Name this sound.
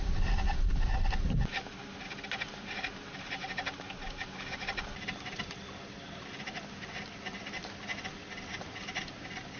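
chisel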